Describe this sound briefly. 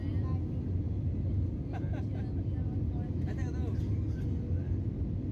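Steady low rumble of airliner cabin noise, the engines and rushing air heard from inside the cabin at a window seat, with faint voices here and there.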